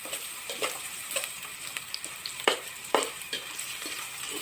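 Garlic, onion and ginger sautéing in oil in a stainless steel pot with a light sizzle, stirred with a metal spoon that scrapes and ticks against the pot, with two sharper clinks about halfway through.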